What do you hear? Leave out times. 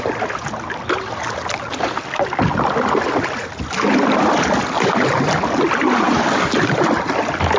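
Kayak paddle strokes splashing and dripping on a slow river.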